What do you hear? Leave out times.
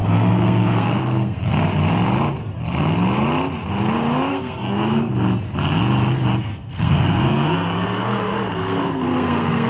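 Demolition derby cars' engines revving hard, their pitch rising and falling over and over.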